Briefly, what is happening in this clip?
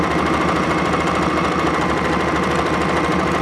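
Overlocker (serger) running at speed as it sews along a fabric edge.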